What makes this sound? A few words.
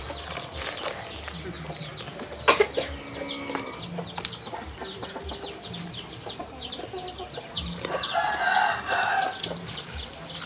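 bird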